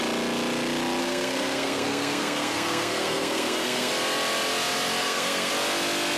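Ford 390 FE big-block V8 on an engine dyno at wide-open throttle, making a power pull from 2,500 to 6,000 rpm. A loud, steady run whose pitch climbs evenly as the revs rise, topping out near the end.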